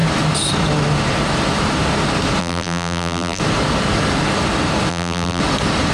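Steady background noise with a few faint clicks from the plastic case of a fingertip pulse oximeter being handled and fitted together.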